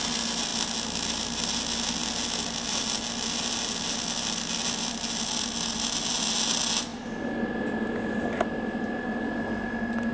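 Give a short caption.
Gas-shielded, wire-fed (MIG/MAG) welding arc burning steadily on a vertical plate joint as a dense, even hiss.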